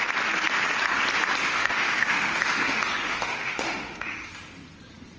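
Audience applauding, the clapping fading away about four seconds in.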